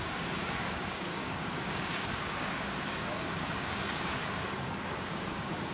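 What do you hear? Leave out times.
Fire engines running, a steady rumbling roar with a hiss over it, and indistinct voices underneath.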